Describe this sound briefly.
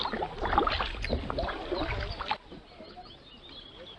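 A kayak working its way through an overgrown channel: paddle splashes, and leaves and branches rustling and scraping against the boat and paddlers in bursts.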